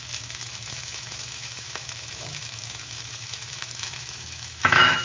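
Fried rice sizzling in a hot wok, a steady frying hiss with a few faint clicks, and one short, much louder burst near the end.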